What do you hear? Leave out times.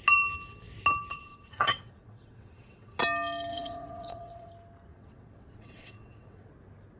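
Pestle striking a brass mortar while crushing walnuts: repeated sharp metallic clinks that ring briefly.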